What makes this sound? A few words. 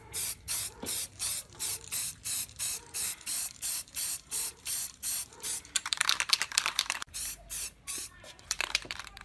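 spray paint can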